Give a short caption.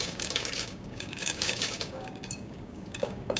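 Raw mussels in their shells clattering and clinking against each other and a glass bowl as they are tipped into a pot of tomato sauce, a dense run of clicks with a few sharper knocks as the last ones are shaken out.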